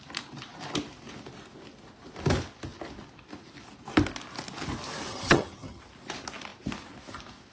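Cardboard shipping box being opened and rummaged by hand: cardboard flaps and packing inside rustling and crinkling, with three louder knocks of cardboard.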